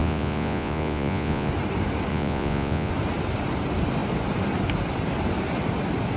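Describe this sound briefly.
Fast mountain river rushing over rocks, a steady noise of white water.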